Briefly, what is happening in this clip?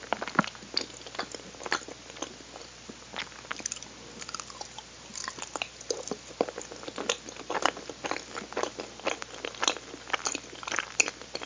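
Close-miked chewing and biting of yōkan, a firm sweet bean jelly: a steady, irregular run of short mouth clicks and smacks.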